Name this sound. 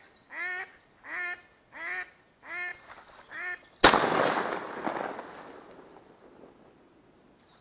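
duck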